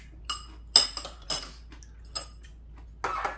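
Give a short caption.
Metal chopsticks and spoons tapping and clinking against ceramic bowls and plates while eating, in scattered irregular clicks, some ringing briefly.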